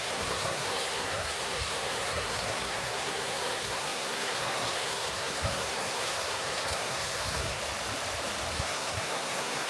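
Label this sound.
stream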